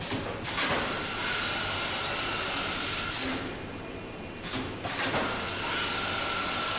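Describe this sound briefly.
Pneumatic multi-spindle boring machine drilling chipboard panels in two cycles.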